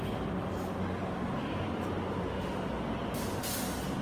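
500W fiber laser cutting machine running: a steady low hum with a hiss over it, and a short, louder hiss near the end.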